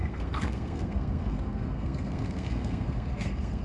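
Wind rumbling steadily on the microphone over open-air waterfront ambience, with a brief higher-pitched sound about half a second in.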